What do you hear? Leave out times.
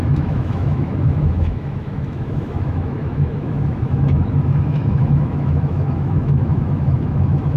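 Steady engine and road noise inside a Tata Punch's cabin while it cruises on a highway, with a low hum.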